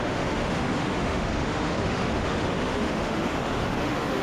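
Rapids on a river, the whitewater rushing in a steady loud roar with no breaks.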